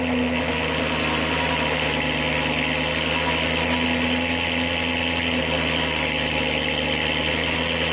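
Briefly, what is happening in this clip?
BMW E92 M3's 4.0-litre V8 cold-started through Macht Schnell bypass track pipes and a BMW M Performance exhaust. After a few faint clicks.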